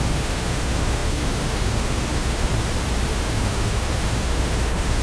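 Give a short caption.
Steady, even static hiss with no speech or other sound in it.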